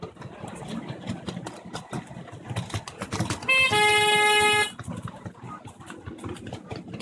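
A miniature railway locomotive's horn sounding one single-pitched toot of about a second, about halfway through, over the rumble and clatter of the train running on the track.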